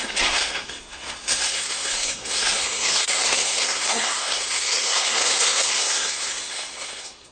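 Costume fabric rustling and crinkling as clothes are handled and a gown is put on, with many short sharp crackles; it stops shortly before the end.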